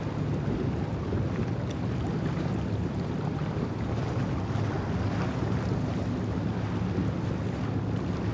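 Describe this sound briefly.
Powerboat's engines running at speed, a steady low drone that grows slowly louder, over the rush of spray and waves with wind on the microphone.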